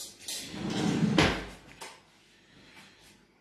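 Kitchen cutlery drawer being handled and pushed shut: a few knocks, then a rattling slide ending in a thump a little under one and a half seconds in.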